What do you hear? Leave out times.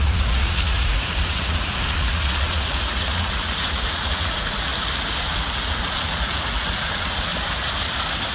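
Steady hiss and splash of a fountain's spray and a small cascade falling into a pond.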